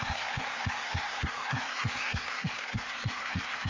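Theatre audience and panel applauding steadily, with one nearby person's claps standing out at about three to four a second.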